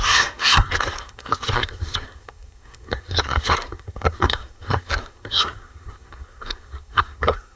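Handling noise from a gloved hand gripping and shifting an action camera on a pole: irregular rubbing and knocking against the camera, with one sharp knock about half a second in.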